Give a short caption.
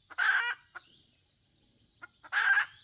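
Female red junglefowl calling.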